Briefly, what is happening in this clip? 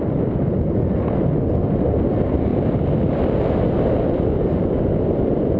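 Rushing wind of paraglider flight buffeting an action camera's microphone on a selfie stick.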